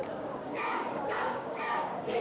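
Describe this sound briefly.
Marching drill squad shouting in unison.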